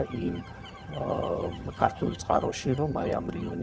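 A man speaking haltingly, with a drawn-out, level 'ehh' hesitation about a second in and short broken syllables around it.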